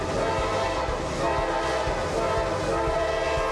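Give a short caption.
Freight locomotive's air horn sounding one long continuous warning blast at a grade crossing, several tones together over the low rumble of the approaching train.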